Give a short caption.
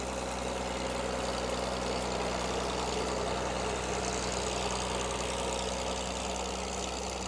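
Restored Fordson Major tractor's engine running steadily under load while pulling a plough.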